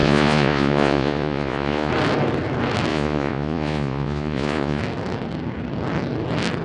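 Jet noise from a Lockheed Martin F-35A Lightning II's single F135 turbofan in afterburner as the jet climbs away: a loud, rough rushing noise with sharp crackles that slowly fades.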